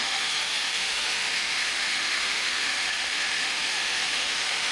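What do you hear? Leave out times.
Band sawmill on a rail carriage running and sawing through a large hardwood log: a steady, even hiss and whine of the blade in the wood, with the machine's motor running underneath.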